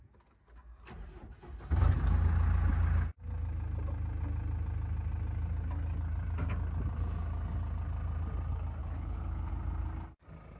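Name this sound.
backhoe engine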